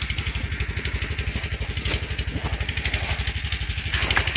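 Rustling and crackling of tall grass as someone walks through it, louder about four seconds in, over a low, evenly pulsing engine-like drone.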